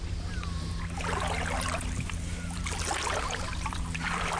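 Shallow seawater swishing and lapping around wellington boots as someone wades slowly, in swells that come and go, over a steady low hum.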